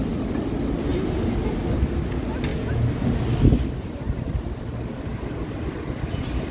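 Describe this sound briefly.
City street ambience: a steady low rumble of traffic and idling vehicles.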